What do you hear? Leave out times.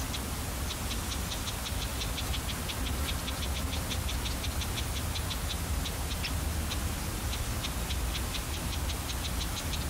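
Open-field ambience.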